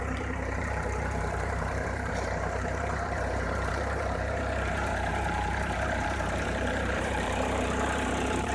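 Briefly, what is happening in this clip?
Powertrac Euro 50 tractor's three-cylinder diesel engine running steadily under load while pulling a plough through the soil.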